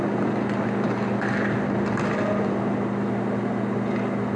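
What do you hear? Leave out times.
Roller hockey play.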